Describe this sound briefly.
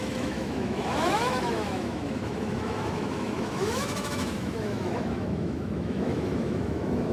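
Many motorcycle engines running together as a large parade of bikes rolls past.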